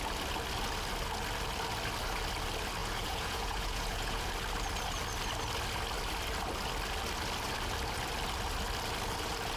lock at Castle Mill Stream, Oxford, UK - water overrun
lock for narrowboats, water overrun, Castle Mill Stream.
(Sony PCM D50)